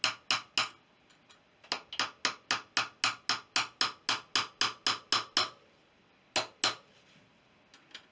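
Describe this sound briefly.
Hammer blows on a long steel drift passed through a BSA B31 motorcycle's front wheel hub, driving out the wheel bearing.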